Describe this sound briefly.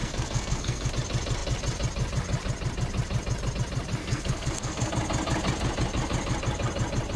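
Small engine of a wooden outrigger fishing boat running steadily with a regular low pulse, driving the boat along while it trolls.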